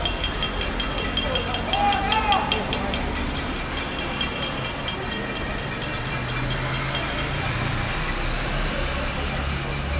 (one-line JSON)
{"title": "R. Paulo Orozimbo - Cambuci, São Paulo - SP, 01535-000, Brazil - Panelaço (Pot-banging protest) - Fora Bolsonaro! - 20h30", "date": "2020-03-18 20:30:00", "description": "Panelaço contra o presidente Jair Bolsonaro. Gravado com Zoom H4N - microfones internos - 90º XY.\nPot-banging protests against president Jair Bolsonaro. Recorded with Zoom H4N - built-in mics - 90º XY.", "latitude": "-23.57", "longitude": "-46.62", "altitude": "767", "timezone": "America/Sao_Paulo"}